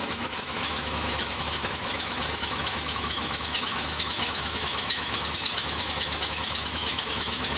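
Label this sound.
car engine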